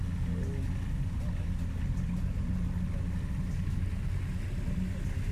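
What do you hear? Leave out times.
A small fishing boat's motor running steadily as the boat gets under way, a low rumble with water rushing and splashing along the hull.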